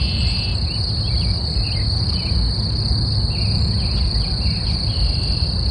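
Meadow ambience: a steady, high-pitched drone of insects such as crickets, with scattered short chirps over a low rumble.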